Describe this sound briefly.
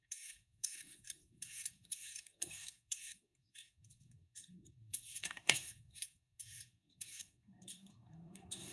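Kitchen knife working vegetables on a cutting board.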